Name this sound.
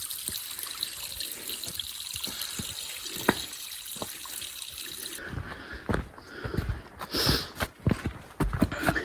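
rain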